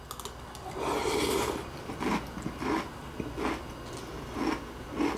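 Mouthful of Cap'n Crunch cereal in milk being chewed: a longer crunching bite about a second in, then short crisp crunches at a steady pace, a little under two a second.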